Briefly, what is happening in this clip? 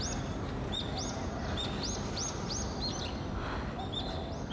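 Birds chirping.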